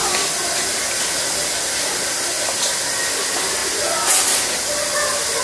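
Steady background hiss with faint, indistinct murmuring sounds, and one short, sharp noise about four seconds in.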